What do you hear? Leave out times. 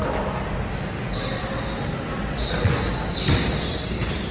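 A basketball bouncing on a hard concrete court during shooting practice.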